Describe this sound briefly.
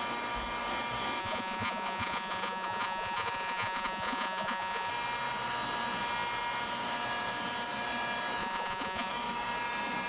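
Handheld electric heat gun running steadily, its fan motor giving a constant whine over the rush of blown air.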